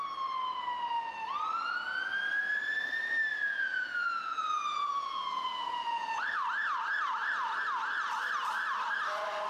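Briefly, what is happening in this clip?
Siren of a Mercedes-Benz Econic turntable ladder fire engine on an emergency call.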